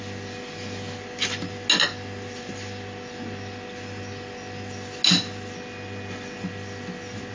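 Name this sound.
spoon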